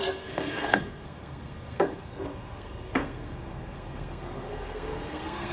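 Crickets trilling steadily in the background, with a couple of soft knocks like cutlery on plates.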